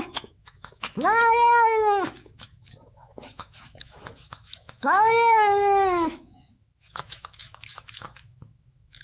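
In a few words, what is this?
cat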